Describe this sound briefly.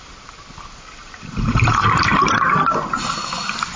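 A scuba diver breathing through a regulator underwater.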